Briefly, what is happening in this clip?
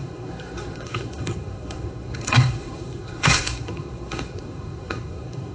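Small scattered clicks and taps of plastic and metal as a screwdriver works the tiny screws inside a Trimline telephone handset and its parts are handled. A few louder knocks stand out.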